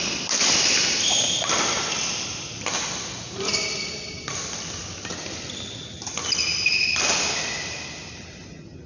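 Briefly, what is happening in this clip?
Badminton rally.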